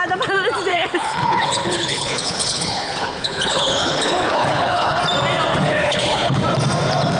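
Basketball bouncing as it is dribbled on a wooden gym court, with players' and spectators' voices and shouts ringing around a large hall.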